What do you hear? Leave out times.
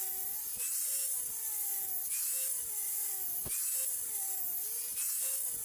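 Stanley circular saw cutting into a pine beam in repeated passes.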